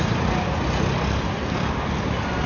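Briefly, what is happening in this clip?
Steady road traffic noise, a continuous low rumble of motor vehicles.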